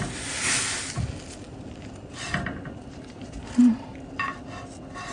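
Wooden chopsticks clicking and scraping against a frying pan as prickly pear cactus pads are shifted and turned, with a short burst of sizzling about half a second in as the pads fry.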